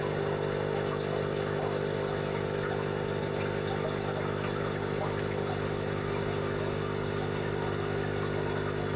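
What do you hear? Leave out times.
Aquarium filter pump running with a steady hum, under a continuous light trickling and bubbling of water.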